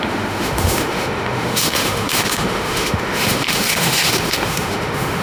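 A baby's hands crumpling and rustling a thin sheet of paper: irregular crackles, the loudest about two seconds in.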